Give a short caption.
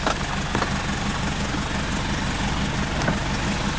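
Off-road 4x4 engine running at low speed on a rough dirt track.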